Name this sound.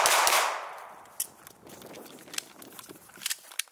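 pistol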